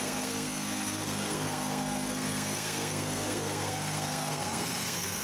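Steady machine drone with a thin high whine that falls in pitch about four seconds in.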